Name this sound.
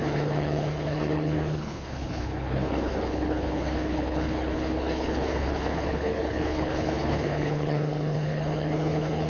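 truck engine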